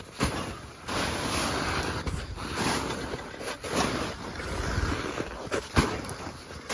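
Footsteps crunching and shuffling through deep snow in uneven steps, with a sharper crunch or knock now and then and some wind noise on the microphone.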